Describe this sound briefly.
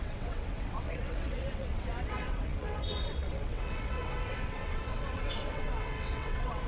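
City street ambience: a steady low traffic rumble with car horns honking now and then, and voices of passers-by chattering.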